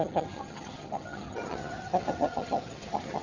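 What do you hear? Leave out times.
Chicken clucking: short, sharp clucks in quick runs of three to five, repeated several times with short pauses between.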